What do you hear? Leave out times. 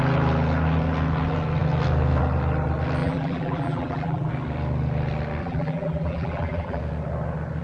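Propeller aircraft flying over.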